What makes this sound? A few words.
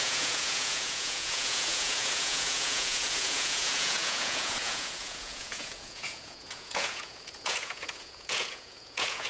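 knocks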